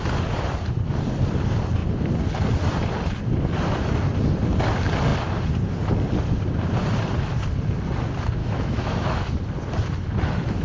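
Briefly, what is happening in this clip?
Strong wind buffeting the camera microphone while skiing fast downhill.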